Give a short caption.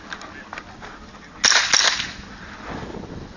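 AR-style carbine with a CMMG .22 LR conversion firing three quick pairs of shots.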